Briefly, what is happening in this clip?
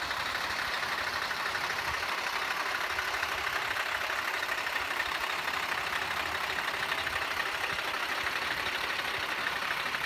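Scania truck's diesel engine idling steadily under a constant hiss.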